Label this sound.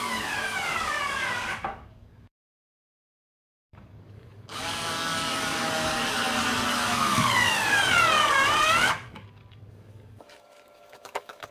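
electric screwdriver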